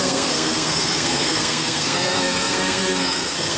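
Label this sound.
quadcopter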